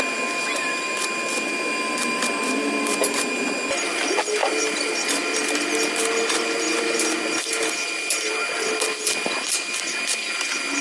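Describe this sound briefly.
Arc welder tack-welding a square hollow steel window frame: the arc sizzles and crackles in irregular short spells.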